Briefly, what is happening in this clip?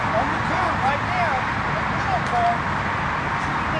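Distant outdoor voices over a steady background hum.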